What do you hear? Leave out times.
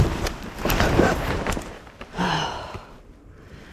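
Mountain bike riding over a rough forest trail: a steady rumble of tyres and rattling bike parts with wind on the microphone.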